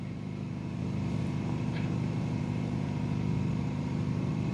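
A steady low mechanical hum that rises slightly in level about a second in.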